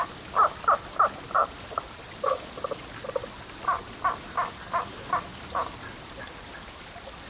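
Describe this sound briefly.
Tago's brown frog (Rana tagoi) calling.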